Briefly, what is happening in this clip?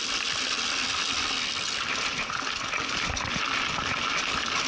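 Mountain bike ridden down a dirt singletrack, heard from a handlebar-mounted action camera.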